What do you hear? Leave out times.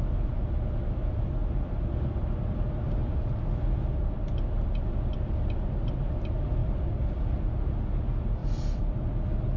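Steady road noise from a car cruising on the interstate.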